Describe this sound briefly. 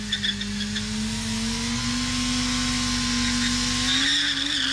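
Sportbike engine held at high revs during a burnout, the rear tyre spinning and squealing on the asphalt.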